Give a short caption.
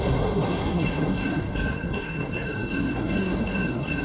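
Amtrak Superliner bilevel passenger cars rolling past close by, with their wheels rumbling and clattering on the rails.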